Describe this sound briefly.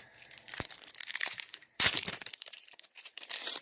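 Foil Pokémon booster pack wrapper crinkling and tearing in quick crackly bursts.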